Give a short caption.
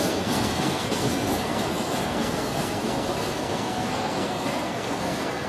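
Steel wheels of a string of coal hopper cars rolling slowly past on the rails: a steady rumble with irregular clicks as the wheels pass over the rail joints.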